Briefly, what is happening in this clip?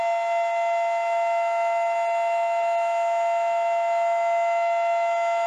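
Fedelcode Model 5 outdoor warning siren sounding its full alert tone in a test: a loud, steady two-note chord held at an unchanging pitch, with no rise or fall.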